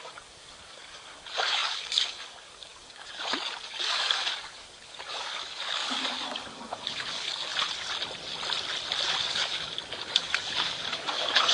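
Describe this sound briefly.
African elephants wading through a shallow muddy waterhole, water splashing, sloshing and trickling around their legs and trunks. The sound comes in uneven surges, with several louder splashes spread through.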